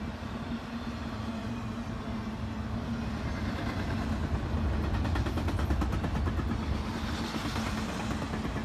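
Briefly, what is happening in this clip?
Intermodal freight cars of a passing train rolling by at speed.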